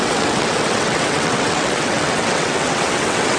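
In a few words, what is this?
waterfall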